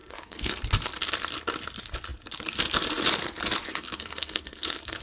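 The clear plastic wrapper of a trading-card pack crinkling and tearing as it is pulled open by hand. It makes a dense, irregular run of small crackles.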